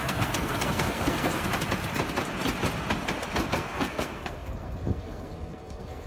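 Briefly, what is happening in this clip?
Three train recordings in a row. First a steam locomotive working past with rapid exhaust beats and clatter.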